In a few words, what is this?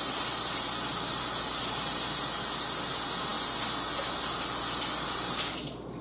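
faucet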